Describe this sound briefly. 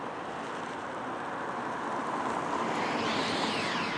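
A minivan driving up fast across a parking lot.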